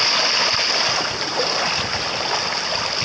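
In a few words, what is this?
waves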